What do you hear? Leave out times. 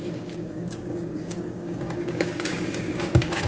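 Steady electrical hum of a small appliance, under faint rustles and light taps of paper stickers being peeled and pressed onto planner pages.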